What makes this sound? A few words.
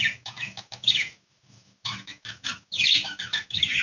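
bird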